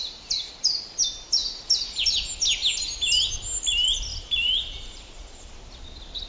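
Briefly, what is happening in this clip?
Songbirds singing: phrase after phrase of rapid, high, repeated notes, sometimes overlapping, over a steady low rumble.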